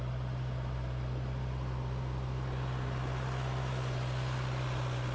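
Diesel engine of a farm machine running steadily at a constant speed, with no change in pitch.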